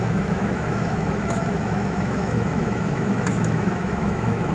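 A steady low mechanical hum, with a couple of faint light clicks.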